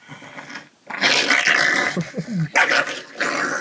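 Pug growling over a marker held in its mouth as someone reaches to take it, with one sharp, loud outburst nearly three seconds in.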